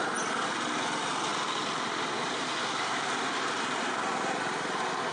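Steady outdoor background noise, an even hiss with no distinct calls or knocks.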